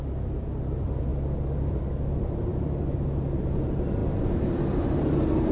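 Lexus RX 450h hybrid SUV driving, heard from inside the cabin: a steady low rumble of road and tyre noise that grows slowly louder.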